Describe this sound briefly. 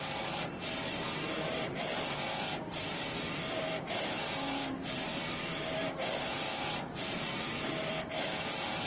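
NC-610A direct-to-garment textile printer's print-head carriage shuttling back and forth over the T-shirt platen as it prints.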